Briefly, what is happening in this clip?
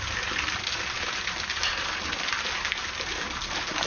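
A steady rush of water.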